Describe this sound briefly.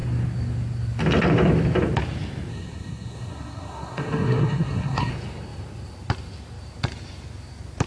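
A basketball hits the hoop after a jump shot.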